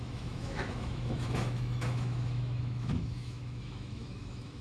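Passenger doors of a Kawasaki Nippon Sharyo C751B train sliding closed at a station stop, heard from inside the carriage. They shut with a thump about three seconds in, over the steady low hum of the stationary train.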